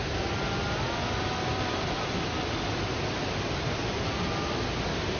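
Steady rushing noise of the Bou Sra waterfall, constant in level.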